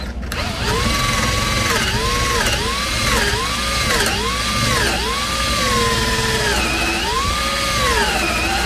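Cordless drill with a 3/8-inch bit boring a hole into the top of a wooden axe handle, starting about half a second in. The motor's whine speeds up and slows down over and over as it cuts.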